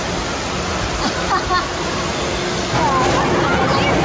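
Indoor water park din: a steady rush of water with a hubbub of voices and scattered children's shouts. It gets louder about three seconds in.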